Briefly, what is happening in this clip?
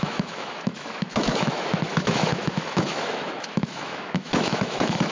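A firing line of AR-15-style semi-automatic rifles shooting from the sitting position, many shooters at once, so the loud shots come thick and overlapping at an uneven pace.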